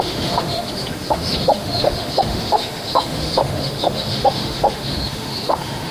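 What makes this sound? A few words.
chickens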